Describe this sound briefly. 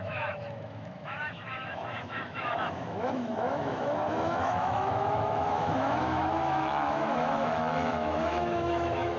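Several speedway sidecar outfits racing, their engines revving up and falling away in pitch as they accelerate and back off through the corners.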